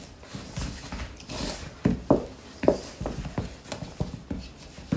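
Wooden spoon stirring stiff bread dough in a stainless steel mixing bowl: uneven knocks and scrapes of the spoon against the bowl, about two a second.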